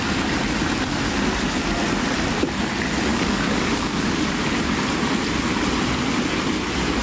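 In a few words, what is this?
rushing noise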